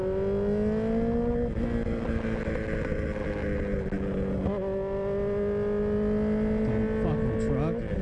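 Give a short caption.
Suzuki sportbike engine running at cruising speed, its note rising and falling slowly with the throttle and stepping abruptly a few times, heard over wind buffeting on the helmet camera's microphone.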